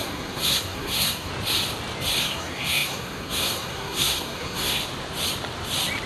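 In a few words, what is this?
broom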